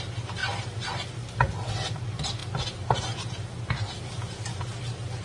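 Wooden spatula scraping and stirring around a nonstick wok of garlic and chili oil, in repeated short strokes with a couple of sharper taps, over a steady low hum.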